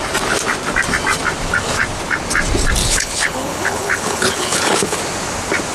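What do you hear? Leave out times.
Ducks quacking in a quick run of short calls, mixed with the rustling and scraping of a cardboard box being handled and cut open.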